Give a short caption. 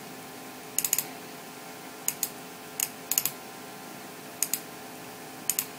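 Computer mouse button clicking, single clicks and quick double-clicks at irregular intervals, over a faint steady hum.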